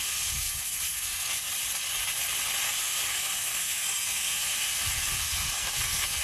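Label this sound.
plasma cutter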